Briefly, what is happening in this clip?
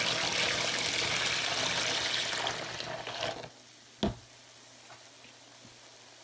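Soapy sponge squeezed and rubbed by hand, making wet squelching of lather and water.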